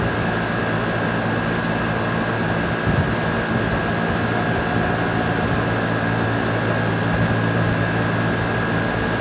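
A steady mechanical hum with a faint constant high whine over it, even in level throughout, with no rising or falling siren tone.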